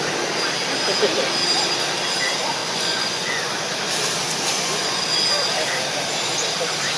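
Steady outdoor background hiss, with a few faint, brief voice-like calls and a thin high whine that comes and goes.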